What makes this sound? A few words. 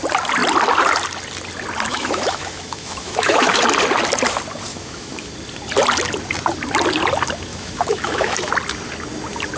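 kayak paddle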